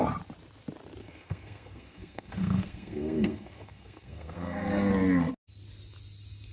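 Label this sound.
cattle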